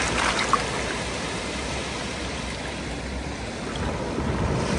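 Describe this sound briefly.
Small ocean waves breaking on a sandy shore and washing up the sand.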